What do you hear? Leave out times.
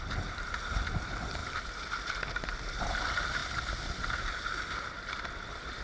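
Wind buffeting the microphone over the steady rush and slap of choppy water against a sea kayak's hull as it is paddled, with a few louder surges of water.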